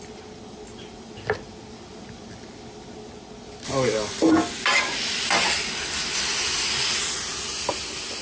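Food going onto a hot flat-top griddle about three and a half seconds in, with a few metal clanks, then sizzling steadily and slowly fading. A single sharp knock about one and a half seconds in.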